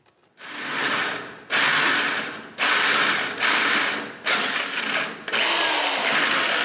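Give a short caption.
Handheld Ryobi power drill running against a steel plate clamped in a bench vise, in two long spells with several quick starts and stops. Between the spells it is much quieter, with scattered clicks and knocks as the plate and clamp are handled.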